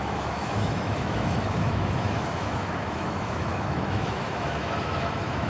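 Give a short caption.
Wheels of a heavy 36-axle Schnabel rail car rolling past on the track: a steady rumble of many wheel sets on rail, with a faint thin wheel squeal.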